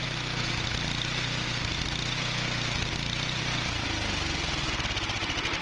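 Craftsman snowblower's small gasoline engine running steadily with a fast even beat, slowing down over the last couple of seconds as it is shut off.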